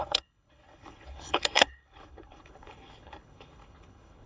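Shotgun and shells being handled between shots: two short bursts of metallic clicking and clatter, the second ending in a brief ringing tone, then a faint steady outdoor hiss.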